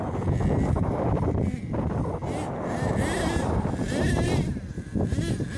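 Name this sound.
RC truck engine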